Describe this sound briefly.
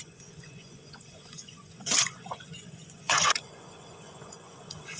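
Footsteps on wet rocky shore.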